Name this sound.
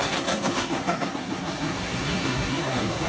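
steam whistle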